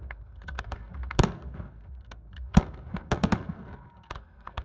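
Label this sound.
fireworks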